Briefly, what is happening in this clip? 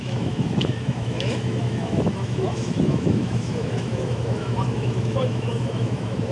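People talking at a distance over a steady low hum.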